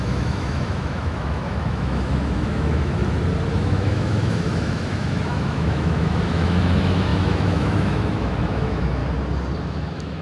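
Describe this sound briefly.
Steady road traffic noise from a busy city street.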